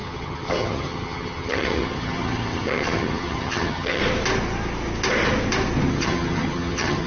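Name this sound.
hammer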